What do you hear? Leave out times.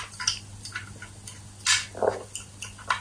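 Wire pick scraping and clicking against the levers and warding inside a vintage Century four-lever mortice lock held under tension, while the front lever is being worked. Irregular light ticks.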